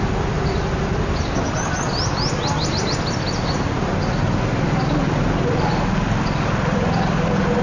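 A quick run of about a dozen high, falling bird chirps about one and a half seconds in, with faint single high peeps repeating around it, over a low steady background rumble.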